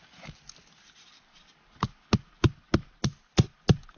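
Wooden stake being knocked into the forest floor with a split piece of wood used as a mallet: a steady run of sharp wooden strikes, about three a second, starting about one and a half seconds in after some quiet rustling.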